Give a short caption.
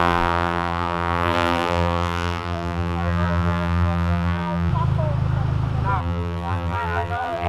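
A Volkswagen Jetta GLI's turbocharged four-cylinder engine accelerating hard.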